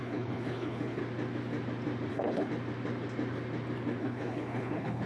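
A steady low electrical-sounding hum, with one short, sharp sound about two and a half seconds in.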